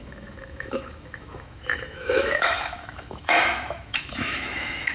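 Drinking from a plastic cup: swallowing sounds, then a handful of sharp clicks and knocks as the cup is handled, the loudest about three and a half seconds in.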